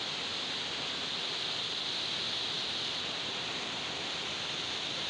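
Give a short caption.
A small waterfall pouring over rocks into a pool: a loud, steady rush of water.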